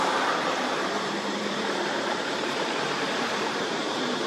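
A steady, even hiss of background noise with no distinct events.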